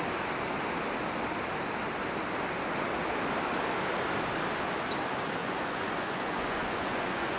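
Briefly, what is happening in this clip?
Steady rushing noise of sea surf breaking at the foot of the cliffs, mixed with wind across the microphone, swelling and easing slowly.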